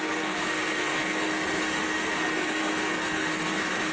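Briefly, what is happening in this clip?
Bee vacuum's motor running steadily: a constant rushing noise with a low hum and a thin high whine.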